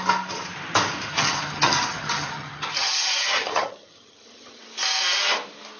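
Cordless drill driving screws through a Simpson Strong-Tie metal connector into a timber beam, in two short runs of under a second each, about two and a half and four and a half seconds in. A few scattered knocks and clicks come before them.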